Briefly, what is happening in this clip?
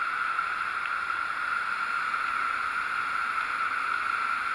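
Steady rush of a waterfall close by, water pouring down onto rock.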